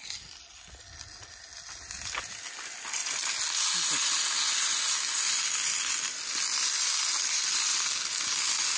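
Sausages sizzling in a frying pan on a Coleman camp stove. The sizzle grows louder until about three and a half seconds in, then holds steady.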